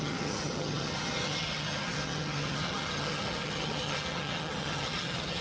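Delta Boeing 717-200's twin rear-mounted Rolls-Royce BR715 turbofans running steadily as the jet moves past on the ground: a loud, even rush with a faint steady whine in it.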